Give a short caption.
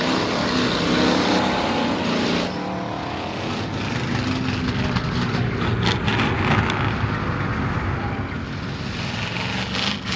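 Lifted mud trucks on big mud tyres driving through a mud bog, one after another, their engines revving up and down and tyres churning through the mud.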